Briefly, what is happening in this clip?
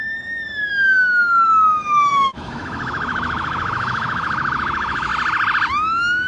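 Irish fire engine sirens in a run of cut-together clips.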